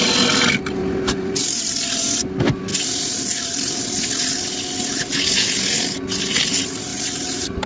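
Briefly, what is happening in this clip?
Woodturning tool scraping into a pine bowl spinning on a lathe, in rasping strokes broken by many short lifts of the tool.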